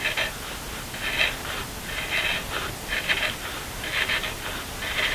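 Bench chisel paring along the edge of a wooden board to cut a rabbet, with six faint short scraping strokes about a second apart, each lifting a curled shaving.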